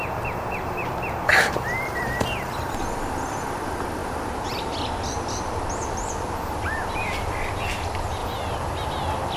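Outdoor ambience with birds chirping, short high chirps and whistles scattered throughout. A single soft knock about one and a half seconds in.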